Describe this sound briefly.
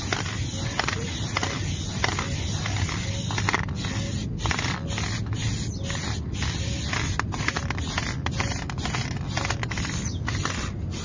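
Aerosol spray-paint can hissing as it paints a truck wheel.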